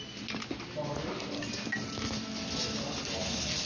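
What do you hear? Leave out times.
Light clicking and clatter from a wire shopping cart being pushed, with scattered sharp clicks over faint store background noise.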